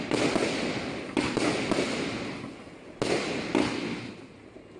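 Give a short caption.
Gemstone Fireworks Destroyer, an 80-shot 25 mm multi-shot barrage cake, firing its shells into the air.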